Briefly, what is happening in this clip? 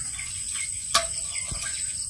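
Water trickling and sloshing as a bamboo shrimp trap is handled and emptied over a pot of shrimp.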